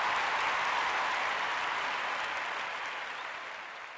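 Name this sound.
applause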